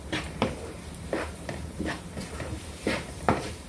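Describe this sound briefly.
A wooden spatula scraping and knocking against a frying pan as diced vegetables are stirred, over a steady sizzle of frying.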